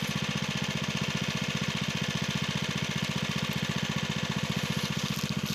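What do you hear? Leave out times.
A small engine idling steadily.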